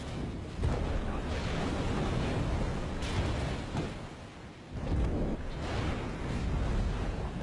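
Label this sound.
rushing noise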